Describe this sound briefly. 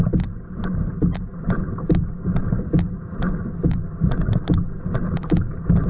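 Outrigger canoe paddle strokes.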